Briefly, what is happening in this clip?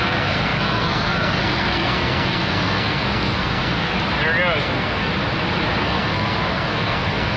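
Steady city street noise of traffic.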